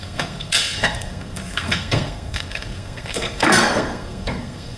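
Light metal clinks and knocks as a freed clutch cable is handled and pushed up against the underside of a car, with two sharper clanks, one just under a second in and one a little past halfway.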